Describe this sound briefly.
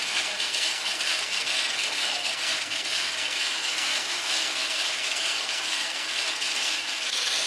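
Chain-driven rotisserie that turns skewers over a charcoal grill, running: its roller chain and sprocket skewer holders rattle and click in a steady, dense stream, with a faint steady hum.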